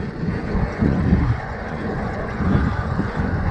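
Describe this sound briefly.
Electric mountain bike riding over a dry dirt trail: knobby tyres rolling and crunching on the ground, with wind buffeting the camera microphone in gusts. There are a few small knocks and rattles from the bike over bumps.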